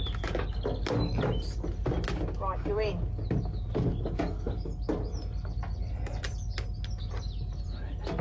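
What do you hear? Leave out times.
Knocks, bumps and scrapes of a washing machine being manhandled across a narrowboat's bow deck and through its front doors.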